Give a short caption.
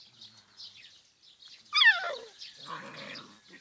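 Young Rhodesian Ridgeback puppies whining and yelping as they play.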